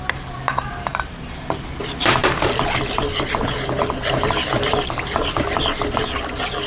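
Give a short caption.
Wooden spatula stirring and scraping in a wok of banana strips and freshly added pineapple juice, over a low sizzle of the juice in the hot pan.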